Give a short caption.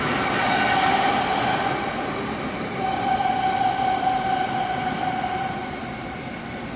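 Madrid Metro electric train pulling out of the station.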